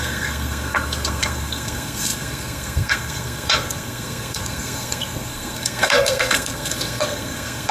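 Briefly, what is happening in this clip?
Scattered small metal clicks and clinks from a bicycle disc brake caliper and hex key being handled as the caliper is fitted to its mount.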